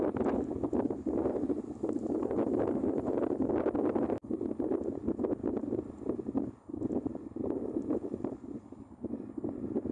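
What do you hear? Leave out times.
Wind buffeting the microphone in irregular gusts.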